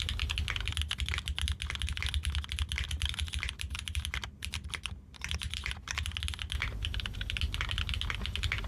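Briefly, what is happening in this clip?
Typing on a Neo65 mechanical keyboard with a carbon-fibre plate, no case foam, lubed and filmed Nixie switches and GMK ABS keycaps.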